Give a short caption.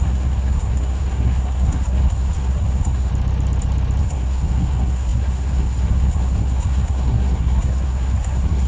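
Volkswagen Type 2 bus's air-cooled flat-four engine running steadily at low revs with an even pulsing rumble as the bus creeps along.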